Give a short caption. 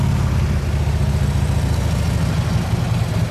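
A 2016 Harley-Davidson Ultra Limited's Twin Cam 103 V-twin, breathing through Vance & Hines pipes, idles with an even pulsing beat.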